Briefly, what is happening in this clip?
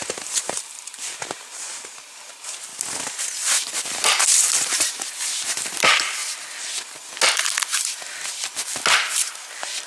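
A heavy forged felling axe.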